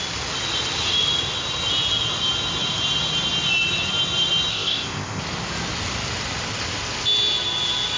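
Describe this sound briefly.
Road traffic on a rain-wet street: engines running and tyres hissing on wet asphalt, with car horns sounding now and then.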